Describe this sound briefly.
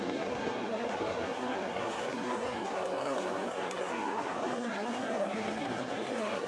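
Several slingshot race cars running laps on a dirt track, their engines rising and falling in pitch as they go through the turns.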